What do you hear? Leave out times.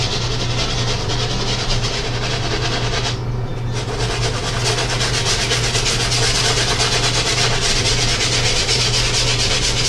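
Bristle brush scrubbing oil paint into a stretched canvas in quick back-and-forth strokes.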